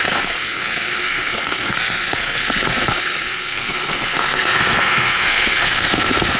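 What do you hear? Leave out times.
Mountain bike rolling fast down a concrete path: a steady rushing hiss of wind over the handlebar-mounted microphone and tyre noise, with frequent small knocks and rattles from the bike over bumps.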